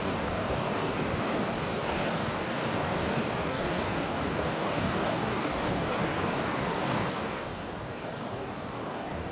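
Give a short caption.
A rocky mountain stream cascading over boulders, giving a steady, loud rush of white water.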